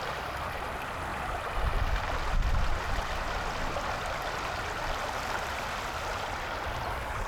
old part of river drava, melje - crossing the stream
Malečnik, Slovenia